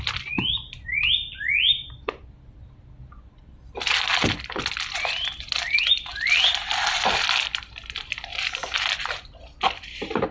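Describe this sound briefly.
Plastic wrapping on board-game punchboard sheets crinkling and rustling as it is handled and pulled open.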